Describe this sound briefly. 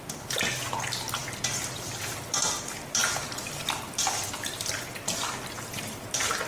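Hands kneading raw chicken wing drumettes in a liquid soy-sauce marinade in a stainless steel bowl.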